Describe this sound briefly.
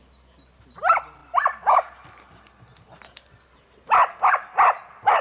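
A dog barking in sharp, loud single barks: three in quick succession, a pause.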